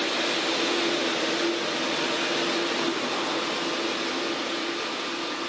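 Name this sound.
jet engine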